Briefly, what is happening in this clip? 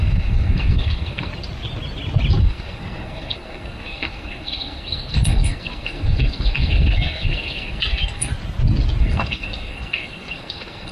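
Small birds chirping now and then in the trees, short high calls scattered through. Low gusts of wind rumble on the microphone, coming and going.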